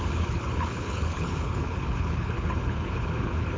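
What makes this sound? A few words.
diesel engine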